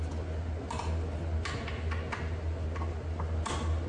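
A few sharp metallic clicks of a hand tool working the mounting bolts of an e-bike's rear disc brake caliper as they are tightened, the loudest near the end. A steady low hum runs underneath.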